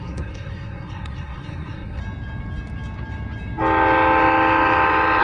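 An Amtrak GE P42DC locomotive's Nathan K5LA five-chime air horn sounds a long, loud blast starting about three and a half seconds in, over a low steady rumble.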